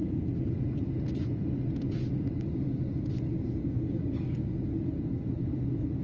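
Steady low rumble of an airliner heard from inside the passenger cabin: engine and airflow noise during the approach. A few faint clicks sound over it.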